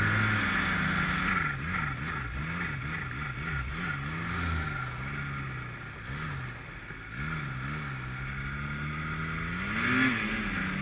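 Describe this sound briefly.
240-horsepower Arctic Cat snowmobile engine revving up and down over and over as it is ridden through deep powder.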